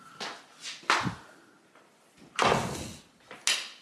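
An interior door being pulled to and shut: a few knocks, the loudest a bang a little past halfway, with another short knock just after.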